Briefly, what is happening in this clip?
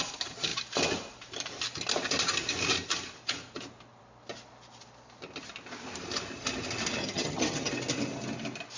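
A small pressed-steel toy truck handled and turned over by gloved hands on a paper-covered bench.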